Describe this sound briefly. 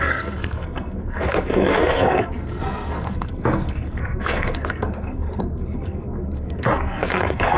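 A child slurping sticky natto (fermented soybeans) off chopsticks in several long slurps, with wet sticky clicks and metal chopsticks tapping the plastic tray between them.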